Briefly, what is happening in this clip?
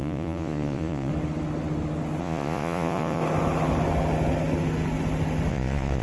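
Microlight aircraft engine and propeller running with a steady drone, with wind rushing past, heard from on board in flight.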